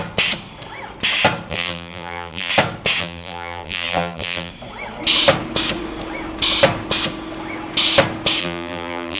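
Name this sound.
hot stamp machine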